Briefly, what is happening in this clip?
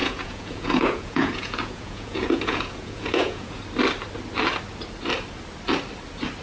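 Crisp plantain chips being bitten and chewed with the mouth close to the microphone.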